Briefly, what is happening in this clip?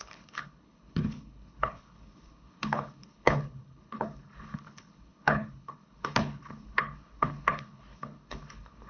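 Plastic spoon stirring and scooping thick slime in a glass dish.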